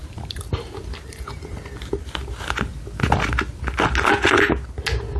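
Sipping an iced berry drink through a straw, with slurping that gets louder about three seconds in as the cup nears empty.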